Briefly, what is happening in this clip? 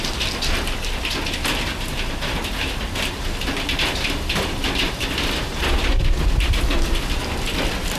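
Light rain pattering as a steady stream of small clicks.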